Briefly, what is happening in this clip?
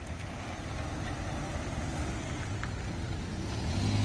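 Road vehicle driving along.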